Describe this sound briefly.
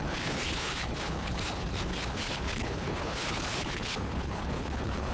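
Go-kart engine running under way, heard from a camera mounted on the kart, with heavy wind buffeting on the microphone. Very loud and distorted.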